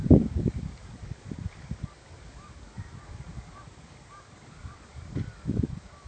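Wind buffeting the microphone in gusts, loudest just after the start and again near the end. Behind it come faint short bird calls, repeated every half second or so.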